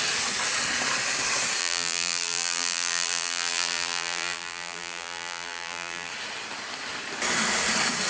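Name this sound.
model train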